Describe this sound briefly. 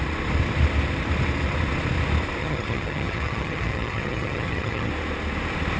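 Four-stroke kart engine running at speed, heard from onboard together with a rush of wind and track noise.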